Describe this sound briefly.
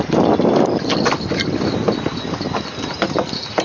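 A freshly landed small fish flapping on the boat's deck, its body slapping the deck in quick, irregular taps.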